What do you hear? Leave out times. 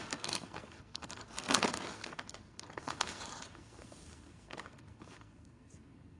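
Plastic wrapper of a Hostess Donettes snack package crinkling and tearing as it is opened by hand.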